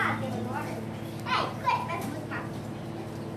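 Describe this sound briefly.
Young children's voices in play.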